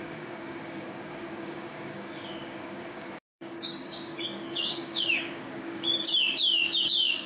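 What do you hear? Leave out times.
Female white-eye (pleci) singing in a cage.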